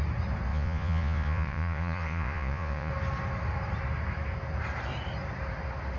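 Steady low outdoor rumble with a faint steady hum and a few short high chirps.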